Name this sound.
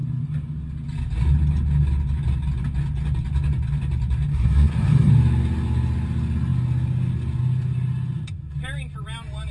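car engine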